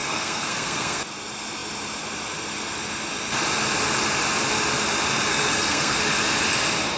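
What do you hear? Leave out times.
CLAAS Lexion 8800 combine harvester running while harvesting wheat.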